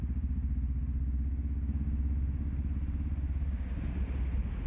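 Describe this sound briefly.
Honda CB500X's parallel-twin engine through a LeoVince LV10 slip-on exhaust, heard from a microphone at the exhaust, running at low revs with a deep, bassy note while riding slowly.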